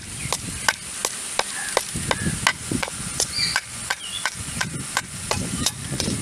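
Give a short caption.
Wooden pestle pounding spices in a wooden mortar.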